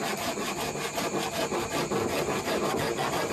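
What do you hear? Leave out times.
A hand saw cutting wood in quick, even strokes.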